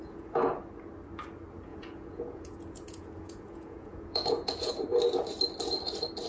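A single sharp knock of an aluminium weapon bar set down on a wooden bench, then, from about the middle on, a quick run of small metallic clicks and clinks as screws are fitted and turned by hand into the bar.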